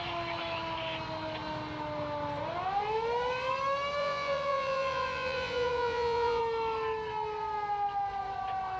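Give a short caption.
Fire truck siren wailing in slow cycles.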